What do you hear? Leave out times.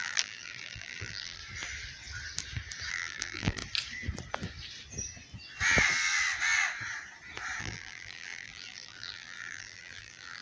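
Birds calling in the trees, many overlapping calls throughout.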